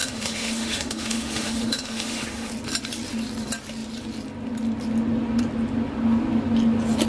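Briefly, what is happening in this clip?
Metal spoon stirring and scooping through ice cubes in a ceramic bowl.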